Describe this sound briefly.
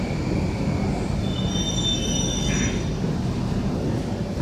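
Singapore MRT train coming to a stop at an underground platform.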